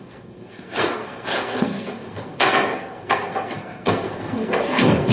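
A series of irregular knocks and clatters, one or two a second, growing louder toward the end.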